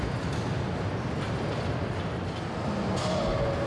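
Casters of a wheeled stool rolling across a polished concrete floor, a steady rolling rumble.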